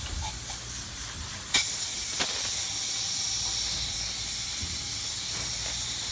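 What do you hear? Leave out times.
Spray foam gun hissing steadily as open-cell spray foam insulation is sprayed between ceiling joists.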